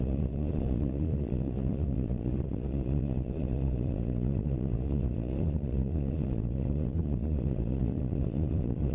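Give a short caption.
Steady wind buffeting and road noise on a motorcycle-mounted camera's microphone at road speed, with the motorcycle's running noise mixed in. The noise stays low-pitched and unchanging throughout.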